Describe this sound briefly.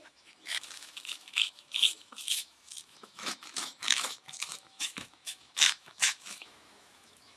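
Thin membrane being peeled by hand off a large raw liver.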